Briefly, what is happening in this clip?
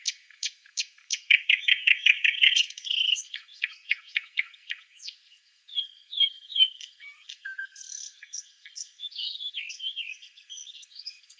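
Several songbirds singing: rapid trills, chirps and a few short whistled notes, in bouts with brief pauses between them. The birdsong comes from a recorded nature-sounds background track.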